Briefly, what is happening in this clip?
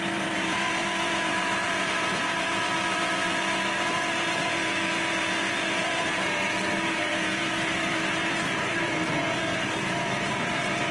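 A motor vehicle's engine running steadily and loudly.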